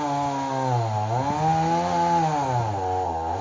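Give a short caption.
Chainsaw engine running at high revs through a cut in a birch trunk.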